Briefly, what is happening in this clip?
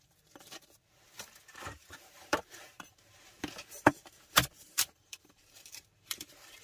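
Hatchet splitting dry wood into kindling.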